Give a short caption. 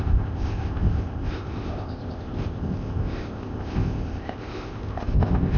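Riding noise from a bicycle in motion: a steady low rumble of wind on the microphone and tyres on the path.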